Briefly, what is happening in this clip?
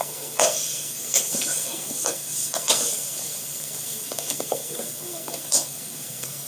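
Light scattered clicks and taps of letter cards or tiles being handled and set down on a lesson board.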